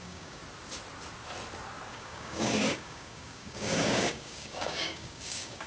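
Pencil drawn along a ruler on paper: two short strokes about three and four seconds in, followed by a few fainter rubs of hand and ruler on the paper.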